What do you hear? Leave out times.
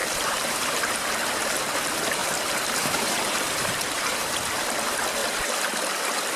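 Steady rushing of a flowing stream, an even hiss of water with a couple of small shifts in level.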